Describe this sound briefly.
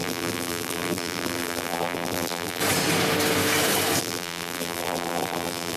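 Vertical form-fill-seal packaging machines running on a factory floor: continuous mechanical clattering and knocking.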